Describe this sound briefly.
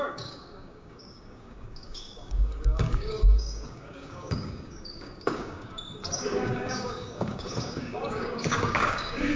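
Basketball bouncing on a hardwood gym floor during live play.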